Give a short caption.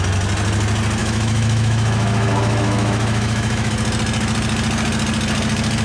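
Diesel shunting locomotive engine running loud and steady.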